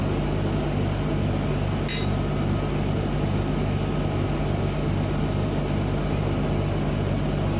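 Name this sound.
machine hum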